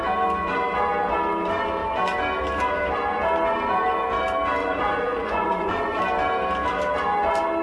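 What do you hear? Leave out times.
A 16 cwt ring of six church bells, tenor in E, rung full-circle by hand in rounds and call changes: an even, continuous sequence of bell strikes with their tones ringing on under each other. The tenor is heinously oddstruck, so its strokes fall unevenly.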